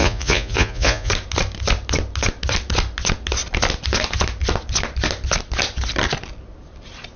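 A deck of tarot cards being shuffled by hand, the cards slapping together in quick, even strokes about six times a second; the shuffling stops about six seconds in.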